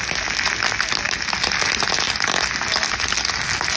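Slices of meat frying in a non-stick pan on a camp stove, with fat spitting in quick, irregular crackling pops over a soft sizzle.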